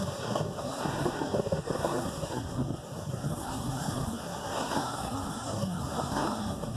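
Wind buffeting the microphone over the steady scraping hiss of a snowboard sliding and carving on packed snow during a downhill run.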